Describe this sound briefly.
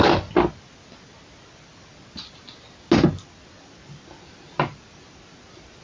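A few brief taps and knocks from makeup items being handled.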